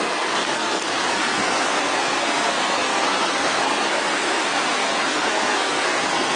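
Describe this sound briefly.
River rushing through white-water rapids: a steady, unbroken noise of fast-flowing water.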